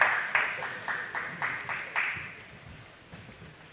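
Spectators clapping together in a steady rhythm, about four claps a second, fading out over the first two and a half seconds. After that only a faint hall murmur remains.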